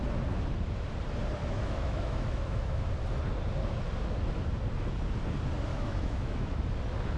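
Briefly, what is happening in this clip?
Steady rush of wind and airflow during parakite flight on a Flare Moustache 18 wing, picked up by a GoPro 10 fitted with a Windslayer windscreen.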